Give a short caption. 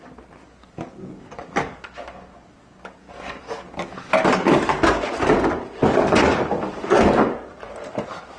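Handling noises from a radio-controlled short course truck and its plastic body shell being taken off and turned over: scattered clicks and knocks.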